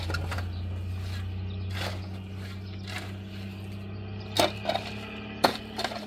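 Irregular sharp knocks and clicks over a low steady hum; the hum drops away near the end.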